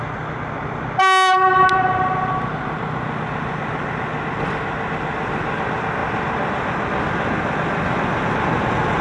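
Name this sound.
train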